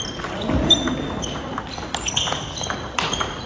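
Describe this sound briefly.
Table tennis balls being hit and bouncing, a string of sharp irregular clicks.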